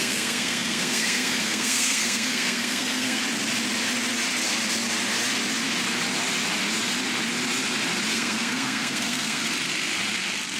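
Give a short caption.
Several motocross bike engines racing together at high revs, their pitches rising and falling as riders open and close the throttle.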